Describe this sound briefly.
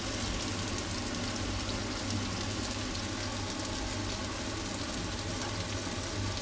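Diced red onion and garlic sizzling in hot oil in a wok.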